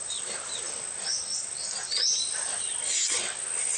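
Small birds chirping with short high calls, over a steady high insect buzz. About two and three seconds in come two short, louder noises of eating with a spoon.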